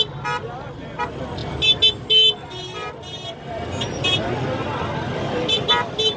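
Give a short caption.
Car horns honking in long runs of short, rapid beeps, several at once, over street traffic and voices.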